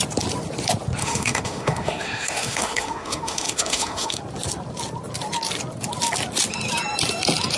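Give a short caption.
Irregular light clicks and crackles of banana leaves and food being handled.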